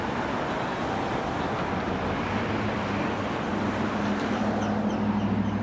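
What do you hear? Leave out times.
Steady road traffic noise.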